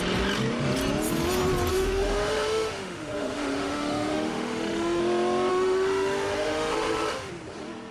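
1973 Chevrolet Corvette's V8 accelerating hard. The engine pitch climbs through one gear, drops at a shift about three seconds in, and climbs again through the next gear. The sound starts abruptly and fades away near the end.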